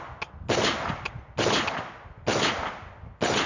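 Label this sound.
rifle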